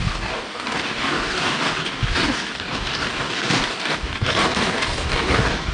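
Plastic bags of small decorative garden gravel being handled: crinkling plastic and the stones inside crunching and rattling, with a few sharper rustles from about three and a half seconds in.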